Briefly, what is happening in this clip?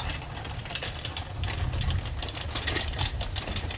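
Low steady hum with irregular mechanical clicking and rattling.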